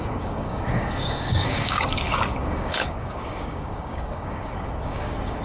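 A lure cast on a fishing rod: a few small knocks and clicks from the rod and reel, the lure landing in the river, and one sharp click about two and a half seconds in that is the loudest sound. Steady wind rumble on the head-mounted microphone underneath.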